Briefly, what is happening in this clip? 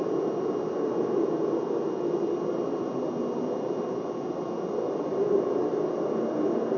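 Steady reverberant room noise of a large hangar.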